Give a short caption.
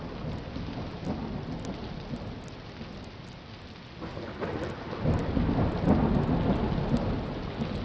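Steady heavy rain with rolling thunder.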